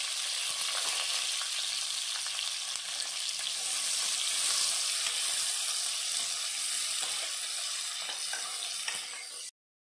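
Chopped onions sizzling in hot oil in an aluminium pot, stirred with a steel ladle that scrapes and clicks against the metal. The sound drops out for a split second near the end.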